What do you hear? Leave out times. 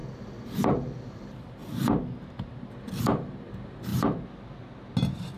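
Chef's knife slicing a peeled potato into rounds on a cutting board.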